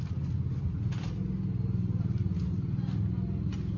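Steady low rumble of a running motor vehicle.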